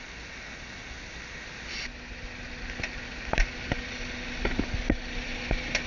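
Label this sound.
reversing alarm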